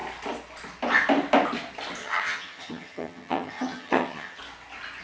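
Sour corn mash of cornmeal, sugar and hot water being stirred in a plastic cooler, sloshing in irregular strokes.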